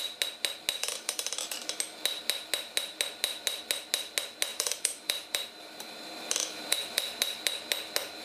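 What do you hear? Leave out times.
Hand hammer forging red-hot steel on an anvil.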